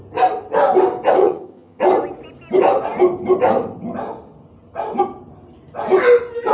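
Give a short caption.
Several kennel dogs barking almost without pause, the barks overlapping, in a hard-walled concrete-block kennel room.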